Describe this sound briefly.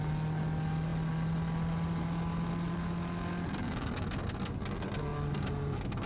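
In-cabin sound of a 2007 Subaru WRX STI rally car's turbocharged 2.0-litre flat-four at full stage pace, fitted with anti-lag; the engine note climbs and drops again and again through gear changes. Sharp cracks and clicks sound throughout over the engine.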